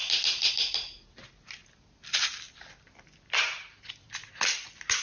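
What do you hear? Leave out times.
Small plastic containers being handled, snapped open and emptied onto slime: a string of sharp clicks and short rattles.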